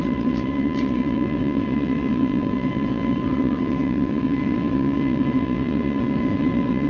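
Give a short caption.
Steady cabin noise inside an Airbus A321 jetliner: the jet engines and airflow make an even, low drone, with faint steady whining tones above it.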